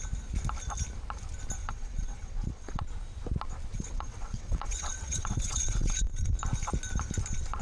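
Footsteps of a walker and dogs on a forest trail: a run of irregular knocks and clicks, at first on the planks of a wooden boardwalk.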